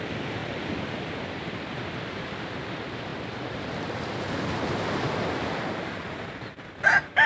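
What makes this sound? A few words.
rooster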